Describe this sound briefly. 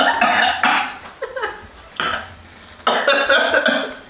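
A man gagging and retching over a bucket in about four loud bouts, his gag reflex set off by a sip of a revolting blended drink.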